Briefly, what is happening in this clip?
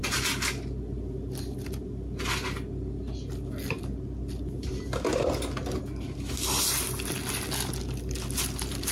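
Scattered short rustles and crinkles of food packaging and food being handled while the salad is topped.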